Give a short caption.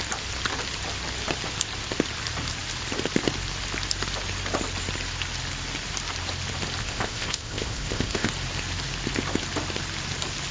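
Steady rain with many scattered individual drop hits.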